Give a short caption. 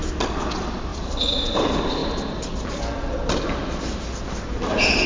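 Tennis rally on an indoor court.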